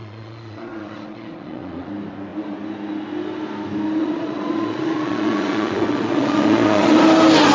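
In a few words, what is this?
race car engine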